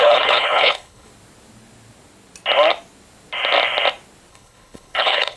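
Cheap walkie-talkie's loudspeaker relaying a distant voice transmission, thin and telephone-like, in four short bursts that start and stop abruptly with quiet gaps between, as during a range test.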